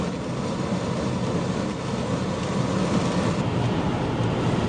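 Steady road noise inside a moving car's cabin: tyres running on wet pavement under the engine's low drone.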